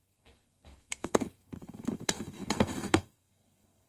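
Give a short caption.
Hollow plastic surprise eggs and small plastic toys clicking and clattering against each other as a hand rummages through them in a box.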